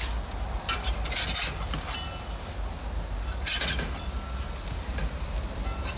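Metal spatula scraping across a ceramic baking stone in a few short strokes as bread buns are slid up and turned over, over a faint sizzle from burgers grilling on the cast iron grid.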